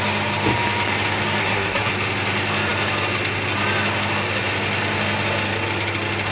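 Steady low electrical hum, with one light click under a second in.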